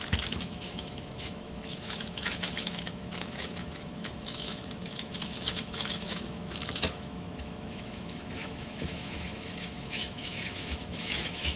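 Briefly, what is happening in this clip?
Clear plastic packaging bags crinkling and rustling in short, irregular bursts as pastries are slipped into them and handled, over a steady low hum.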